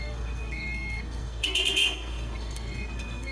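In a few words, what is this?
crane alarm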